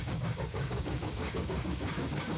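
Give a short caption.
Passenger train carriage running along the track, heard at an open window: a steady low rumble with dense rattling clicks from the wheels and carriage, over a steady high hiss.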